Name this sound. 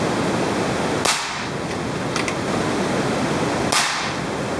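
air pistol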